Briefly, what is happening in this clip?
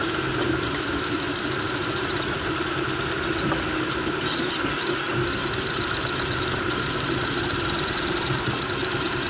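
Voron V2.4 CoreXY 3D printer printing at high speed.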